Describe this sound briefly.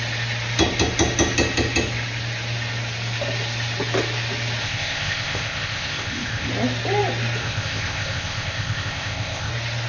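Steak sizzling in butter in a frying pan, a steady hiss.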